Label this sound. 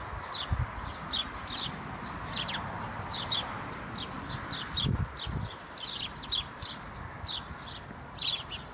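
sparrow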